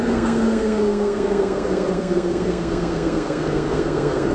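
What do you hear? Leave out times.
Metro train pulling into the station and braking, the whine of its motors sliding steadily lower in pitch as it slows, over the rumble of the wheels on the rails.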